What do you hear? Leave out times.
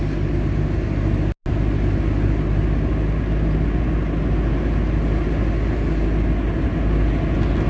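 Steady low rumble of a car driving, engine and road noise heard from inside the cabin.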